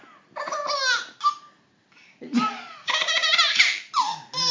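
Seven-month-old baby girl laughing in high, rapid bursts as she is held and lifted up in the air: a short bout, a brief pause, then a longer stretch of laughter.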